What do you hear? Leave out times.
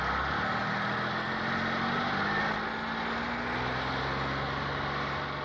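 Car engine running steadily.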